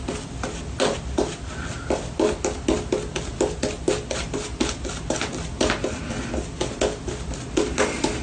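Shaving brush working soap lather onto the face: a run of short, soft wet strokes at about four a second, building lather for the second pass of a wet shave.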